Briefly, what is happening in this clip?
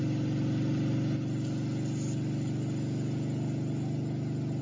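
Motorboat engine running steadily at speed while towing a water skier, a constant low hum.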